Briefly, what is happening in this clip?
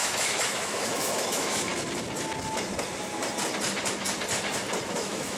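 A Comeng electric suburban train approaching and passing close by, its wheels clicking over the rail joints and points.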